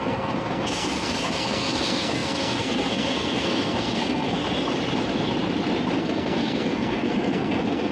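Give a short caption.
Narrow-gauge diesel locomotive hauling a short train of wagons, its engine and wheels running.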